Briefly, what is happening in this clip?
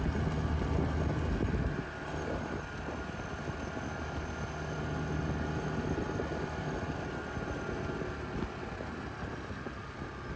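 Yamaha Grizzly 450 ATV's single-cylinder four-stroke engine running while the ATV is ridden.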